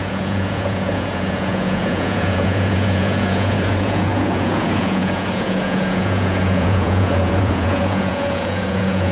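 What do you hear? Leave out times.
Transport for Wales Class 175 diesel multiple unit running in alongside the platform.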